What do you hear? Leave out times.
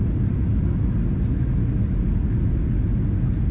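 Steady low cabin rumble of a Boeing 737-800 with its CFM56 jet engines running, heard from a seat beside the wing.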